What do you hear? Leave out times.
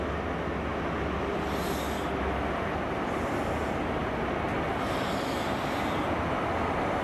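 Class 43 HST (InterCity 125) set moving slowly past a platform.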